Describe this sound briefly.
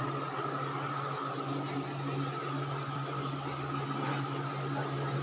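A steady machine hum with several fixed tones, like a running motor, unchanging in level.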